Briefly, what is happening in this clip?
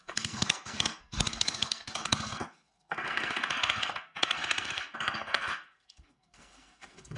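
A socket tool on the motorcycle's front sprocket nut gives scattered clicks.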